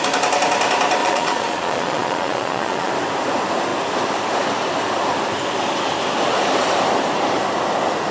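Foundation drilling rig on a steel casing tube: rapid, evenly spaced hammering that dies away about a second in, followed by a steady rushing machine noise.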